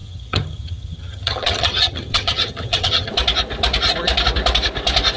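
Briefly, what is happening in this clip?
1929 McCormick-Deering tractor being hand-cranked, with a few scattered clicks and knocks.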